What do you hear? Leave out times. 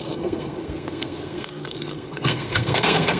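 Frozen-food vending machine running through a vend: a steady mechanical hum.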